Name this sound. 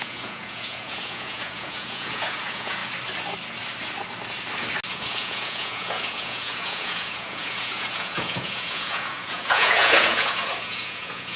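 running water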